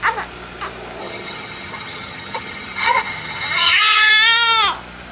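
Young baby fussing: a few short whimpering sounds, then one loud wailing cry about a second long near the end.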